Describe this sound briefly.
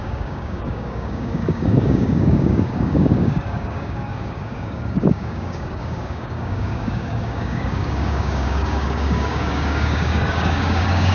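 Street traffic at a city intersection.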